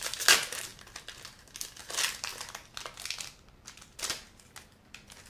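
A foil Magic: The Gathering booster pack wrapper being torn open and crumpled by hand. It comes as several separate bursts of crinkling, the loudest about half a second in.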